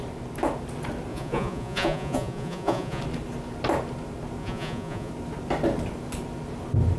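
Irregular light clicks and taps of students' pens and books on desks, about ten spread over several seconds, with a duller thump near the end. A faint steady hum runs underneath.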